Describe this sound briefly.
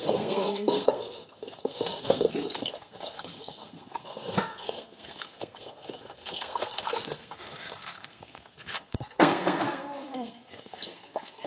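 Steel dishes and a stainless steel pot being washed by hand: metal clinking and scraping as they are scrubbed and moved, with several sharp clanks.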